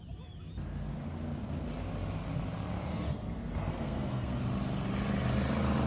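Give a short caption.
Several Ford 302 small-block V8 race cars at full throttle on a dirt track, passing one after another.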